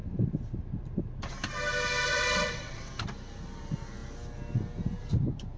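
Maruti Suzuki Swift Dzire's 1.3-litre diesel engine idling steadily, heard inside the cabin. A car horn sounds for about a second, around one and a half seconds in.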